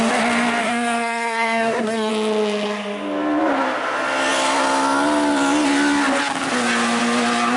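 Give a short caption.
Rally car engines at high revs, holding a steady, high pitch that shifts and wavers a few times.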